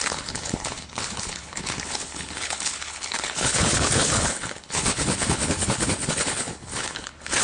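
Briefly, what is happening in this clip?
Plastic candy bag crinkled and shaken fast and hard close to the microphone, the candy inside rattling in quick dense bursts with a few brief pauses.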